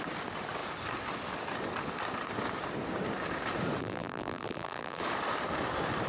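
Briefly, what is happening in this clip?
Skis sliding and carving through soft snow in a series of turns.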